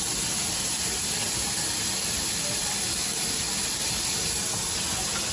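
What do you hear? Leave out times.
Kitchen faucet running a steady stream of water onto crabs and ice in a plastic basin in the sink.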